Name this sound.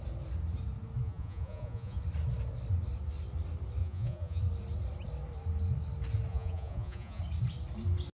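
bird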